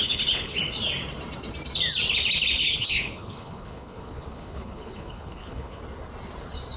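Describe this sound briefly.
A songbird singing two phrases of quick repeated high notes.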